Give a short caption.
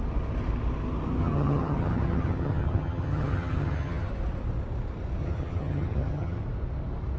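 Town-centre road traffic: a steady low engine rumble of cars and a double-decker bus.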